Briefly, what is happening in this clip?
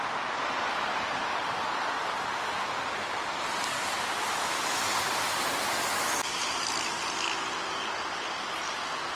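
Steady road traffic noise, a continuous wash of tyres and engines from heavy city traffic.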